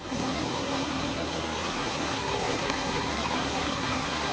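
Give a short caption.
Motorcycle engine running at steady revs while riding, over a constant rush of wind and tyre noise on a wet road.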